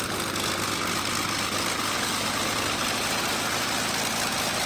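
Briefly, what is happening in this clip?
Messerschmitt Bf 109's piston engine running loud and steady.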